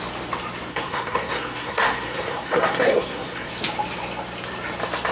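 Small screwdriver and fingers working the screws out of the back of a metal NVR case: light clicks and scrapes, one sharp metal click about one and a half seconds in and a short rattle about a second later.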